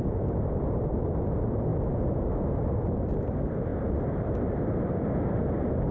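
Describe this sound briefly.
Steady, loud rumble of a small motorboat under way, with heavy wind noise on the microphone.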